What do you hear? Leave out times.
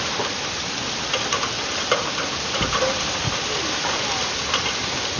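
Heavy storm downpour.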